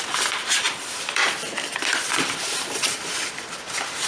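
A sheet of paper being folded back and forth into a fan-fold, creased and pressed flat by hand: a series of short crisp rustles and crackles, the sharpest about one and a half seconds in.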